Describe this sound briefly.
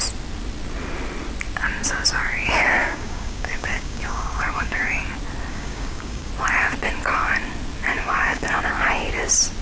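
A woman whispering: a steady stream of whispered talk, with sharp hissing s-sounds.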